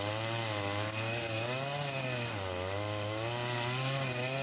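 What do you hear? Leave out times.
Oleo-Mac BC 530 T two-stroke brushcutter running at high revs while cutting tall dry grass.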